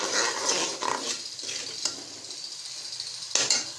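Steel spoon stirring and scraping a thick masala paste frying in oil in an aluminium pot, with a sizzle underneath, as the spices are roasted in the oil. The strokes come thick in the first second and a half, ease off, and come once more near the end.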